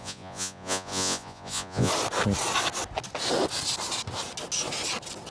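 Aerosol spray can hissing in short spurts, then a longer spray of about three seconds, cleaning dust out of the opened base of a microwave oven.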